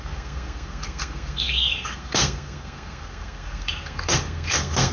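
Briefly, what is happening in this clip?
Metal drill parts clinking and knocking as a gear housing and gears are handled and fitted together: scattered sharp clicks.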